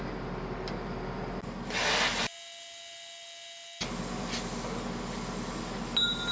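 Plasma cutter cutting steel plate: a steady harsh hiss that grows louder about one and a half seconds in, changes for a second and a half into a thinner, whining sound with several steady tones, then goes back to the hiss.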